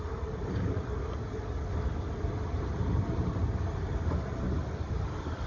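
Steam locomotive 34053 Sir Keith Park, a Bulleid Battle of Britain class Pacific, giving off a steady low rumble with no distinct exhaust beats.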